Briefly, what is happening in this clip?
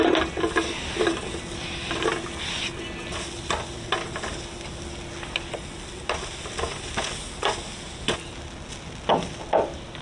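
Food being prepared with a utensil: irregular clinks, knocks and scrapes against cookware.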